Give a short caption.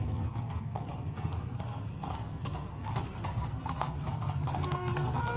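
Hooves of a team of harnessed horses clip-clopping on a paved street as they draw a coach past.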